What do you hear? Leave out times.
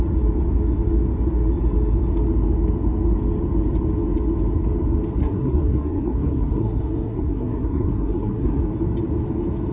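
Boeing 737 airliner cabin sound while taxiing: the jet engines at low power give a steady drone over a deep rumble of the aircraft rolling along the taxiway.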